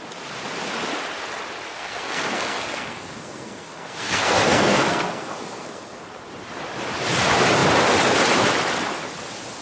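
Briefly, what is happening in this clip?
Ocean surf.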